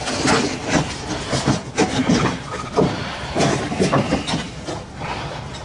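Cardboard shipping box being opened by hand: rustling and scraping of the cardboard flaps, with a few sharp knocks, the loudest about three seconds in.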